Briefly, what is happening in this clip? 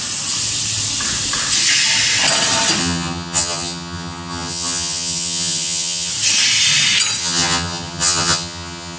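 Laser pipe-cutting machine at work.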